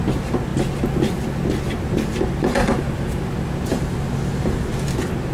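Silicone spatula scraping and clicking against a stainless steel mixing bowl as the last batter is scraped out, with a single sharp knock just before the end.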